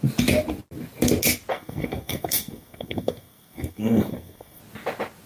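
A series of light clicks and knocks as toy train coaches are set down on wooden toy railway track and coupled to the engine by magnet, with a brief muffled sound about four seconds in.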